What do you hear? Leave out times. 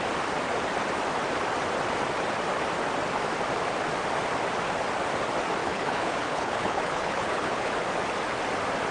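Waterfall pouring down over rocks into a pool, with water rushing over the rocks below it: a steady, unbroken rush.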